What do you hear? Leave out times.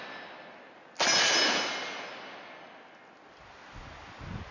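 Taurus 627 Tracker .357 Magnum revolver with a ported barrel being fired.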